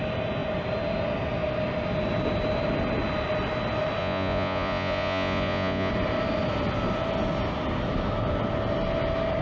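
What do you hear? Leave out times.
Turbofan engines of a C-17 Globemaster III military transport running as it taxies close by: a steady jet roar with an even, high whine, slowly growing louder.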